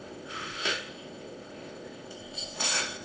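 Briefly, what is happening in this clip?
Table knife cutting dry floral foam and knocking on the countertop.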